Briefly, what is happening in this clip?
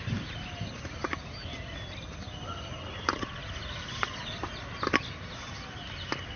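Rural outdoor ambience: birds chirping, a steady high whine underneath, and scattered sharp clicks and taps at irregular intervals.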